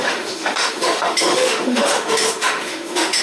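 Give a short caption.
Forks and spoons clinking and scraping against plates and bowls as several people eat spaghetti, in short irregular knocks.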